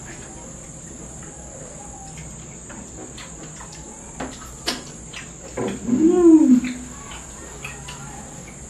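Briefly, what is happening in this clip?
Crickets trilling in a steady high-pitched drone, with scattered faint clicks and two brief vocal sounds.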